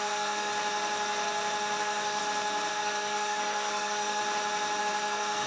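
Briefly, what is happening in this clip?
PS134 Pro A/C refrigerant service machine running its refrigerant cleaning cycle: a steady mechanical hum made of several constant tones.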